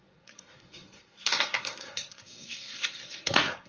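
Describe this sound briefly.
Pattern paper being handled and cut with scissors.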